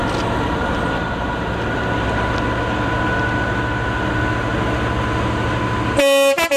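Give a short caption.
Freightliner Class 66 diesel locomotive passing with an intermodal container train.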